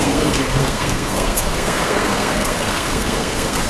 Aosta AO, Italia - Rue Croix de Ville
Enregistrement dans la rue Croix de Ville, Centre de la Ville d'Aoste. Piétons, pas, fontaine, voix, oiseaux. Eté 2013
VDA, Italia, European Union, 17 June, 15:00